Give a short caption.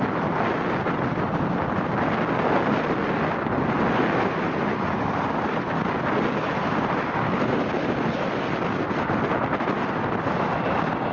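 Jet airliner taking off.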